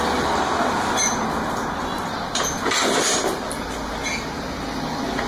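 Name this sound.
scooter kick-start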